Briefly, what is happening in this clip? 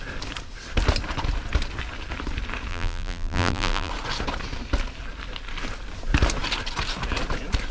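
Mountain bike ridden through a rough trail section of drops and rolls: a continuous rumble of tyres on the trail, broken by frequent sharp knocks and rattles.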